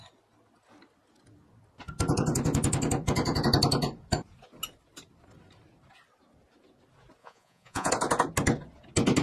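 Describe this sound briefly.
Rapid metal-on-metal clicking and clattering as steel tabs clamped in a bench vise are bent over a rod into hooks.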